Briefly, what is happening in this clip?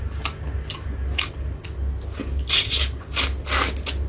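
Close-miked chewing of a person eating rice by hand, with many short wet clicks and smacks at irregular intervals, over a steady low hum.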